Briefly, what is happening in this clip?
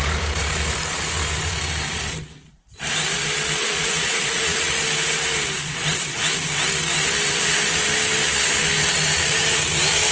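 RC snowmobile's 2400Kv brushless electric motor, running on a 3S battery, whining under throttle as the track churns through snow.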